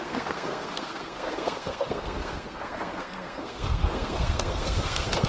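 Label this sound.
wind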